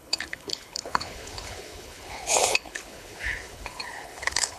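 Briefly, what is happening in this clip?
People eating at a table: spoons clinking and scraping against ceramic bowls and glasses, with chewing and scattered light taps throughout.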